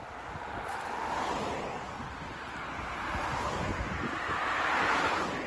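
Road traffic passing close by: a car's tyre and engine noise swells as it approaches and passes, peaking about four and a half seconds in and then fading, with wind rumbling on the microphone.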